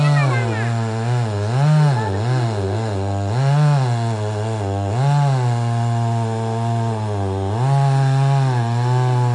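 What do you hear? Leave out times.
Chainsaw cutting into a jackfruit tree trunk, its engine pitch rising and falling over and over as the chain bites and eases.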